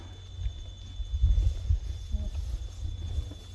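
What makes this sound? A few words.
sack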